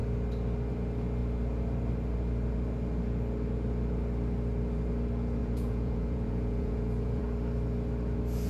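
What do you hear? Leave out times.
Refurbished Metro-Cammell electric train of the East Rail Line running, heard from inside the carriage.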